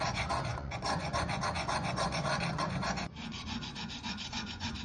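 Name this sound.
sanding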